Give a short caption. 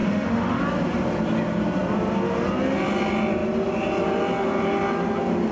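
Lightning Sprint race cars' engines running at low, steady throttle as the pack circles the dirt oval at caution pace.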